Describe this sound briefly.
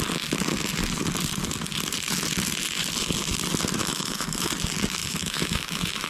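Small fire of dry wood shavings and feather sticks crackling in irregular small snaps, with shavings and thin splinters rustling and snapping as they are fed in by hand.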